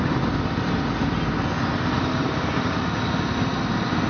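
Engines of slow-moving parade vehicles, a side-by-side utility vehicle passing close by, over a steady din of street traffic.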